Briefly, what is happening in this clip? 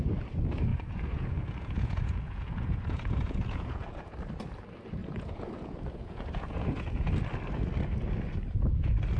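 Mountain bike riding down dirt singletrack: wind buffeting the camera's microphone and tyres rolling over the dirt, with frequent small knocks and rattles from the bike.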